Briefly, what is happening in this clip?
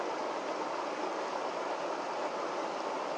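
River water pouring over a low weir: a steady, even rushing that does not change.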